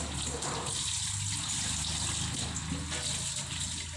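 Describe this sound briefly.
Water running and splashing steadily, as from an open tap, with a low hum underneath.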